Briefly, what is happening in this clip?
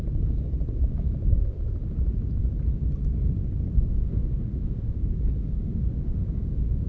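Small fishing boat under way across calm sea: a steady low rumble from the boat's motor and its travel.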